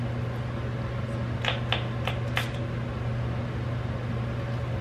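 Four short spritzes from a pump body-spray bottle in quick succession, about one and a half seconds in, over a steady low hum in the room.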